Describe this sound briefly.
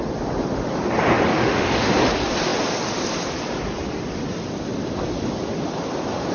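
Heavy surf on a rough, storm-tossed sea: waves breaking and washing in.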